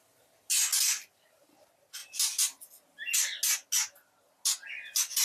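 White-rumped shamas giving harsh, squawking calls in a series of short bursts, with one longer call about half a second in and a quick run of calls near the end.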